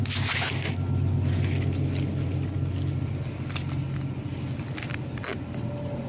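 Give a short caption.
Toy monster truck pushed by hand over dry dirt and grit, its wheels scraping and crunching.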